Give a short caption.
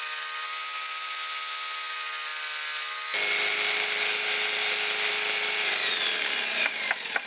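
Inexpensive jigsaw mounted upside down under a homemade saw table, running steadily as its blade cuts a small piece of wood.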